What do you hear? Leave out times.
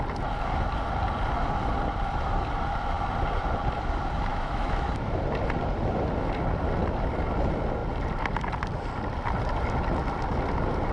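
Wind buffeting a handlebar-mounted camera's microphone, with the rumble of bicycle tyres on asphalt, as a cyclocross bike is ridden at speed.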